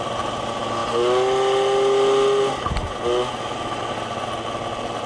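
MBK 51 Magnum two-stroke moped engine running steadily under way. A horn sounds for about a second and a half, then gives a short toot, with a single knock between them.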